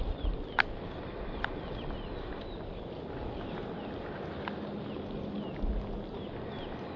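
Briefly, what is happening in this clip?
Outdoor ambience over open water: a steady hiss of wind and water, with a few low wind buffets on the microphone. Scattered sharp ticks and knocks run through it.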